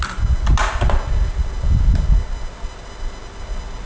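About three sharp clicks at a computer within the first second or so, over a steady low rumble of background noise.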